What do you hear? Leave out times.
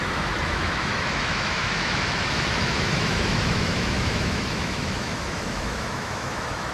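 Sea surf breaking and washing up a pebble beach.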